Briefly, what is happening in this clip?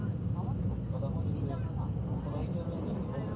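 Steady running noise from inside a JR West 681 series electric train in motion, a constant low rumble. Indistinct passenger chatter runs over it throughout.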